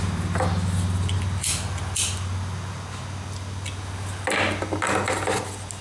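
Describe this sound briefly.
Fine wires being handled and twisted together by hand.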